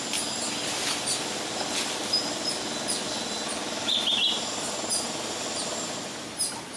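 Short high chirps and squeaks scattered over a steady low background hum, the loudest cluster of chirps about three and a half seconds in.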